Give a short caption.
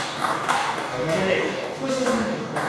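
Table tennis balls being struck by rackets and bouncing on the table in rallies: a long run of short, sharp clicks.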